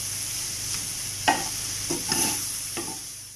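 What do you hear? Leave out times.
Prawns with onion, tomato and coconut pieces in masala sizzling in a stainless steel pan, stirred with a wooden spatula that scrapes and knocks against the pan now and then.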